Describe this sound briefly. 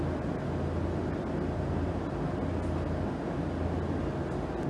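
Steady in-flight cabin noise of a VC10 tanker aircraft: engine and airflow rush with a low drone underneath.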